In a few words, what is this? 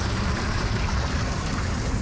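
running water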